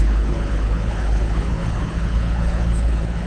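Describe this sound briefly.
City street traffic.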